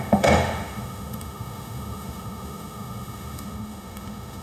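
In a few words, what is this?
roti cooking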